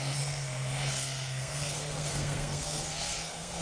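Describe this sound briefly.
Super farm class pulling tractor's turbocharged diesel engine running hard under load as it drags the weight sled.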